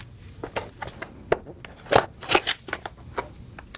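Cardboard product box being handled and its end flap pried open: a quick irregular run of sharp clicks, scrapes and crackles.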